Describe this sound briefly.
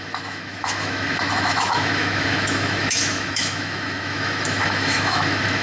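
Knife and fork clicking and scraping against a frying pan as pieces of cooked chicken are cut up in it: irregular metal clicks.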